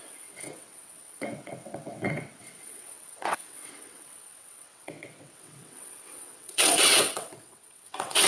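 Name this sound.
impact driver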